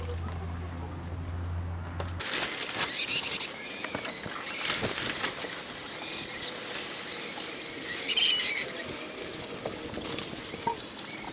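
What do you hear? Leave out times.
Rhode Island hens clucking and calling in short scattered notes.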